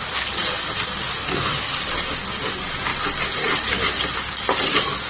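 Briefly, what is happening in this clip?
Onions, green chillies and ginger-garlic paste frying in oil in an aluminium pressure cooker on low heat: a steady sizzle, with the spoon stirring and scraping against the pot.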